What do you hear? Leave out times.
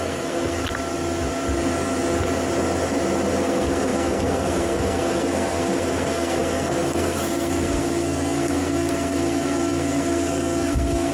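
Metal lathe running with a steady hum and a faint, regular pulsing.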